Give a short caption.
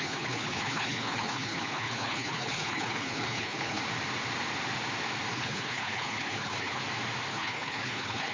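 Steady rush of air streaming over a glider's canopy, heard from inside the cockpit.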